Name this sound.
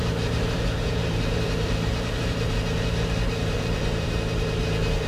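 car engine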